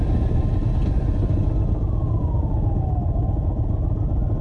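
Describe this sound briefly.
Indian V-twin cruiser motorcycle engine running at cruising speed, a steady low rumble, with wind buffeting the helmet-mounted microphone. A faint whine rises and falls a few times over it.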